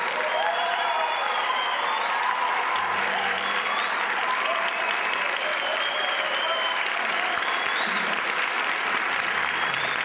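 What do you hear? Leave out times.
Audience and choir applauding steadily, with voices calling out over the clapping.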